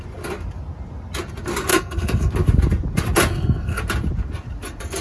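Thin titanium wood-stove panels clinking and scraping as the heat-warped body is worked back into line, several sharp clicks with the loudest about three and a half seconds in, over a low rumble of wind on the microphone.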